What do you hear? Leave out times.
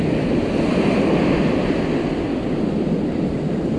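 Ocean surf washing up and running back over a sandy beach in a steady wash, with wind buffeting the microphone.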